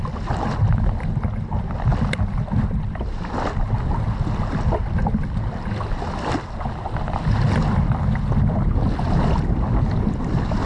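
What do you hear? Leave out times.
Wind rumbling on the microphone of a camera mounted on a plastic fishing kayak at the water's edge, with water lapping and occasional sharp knocks and clicks as the kayak is handled and boarded.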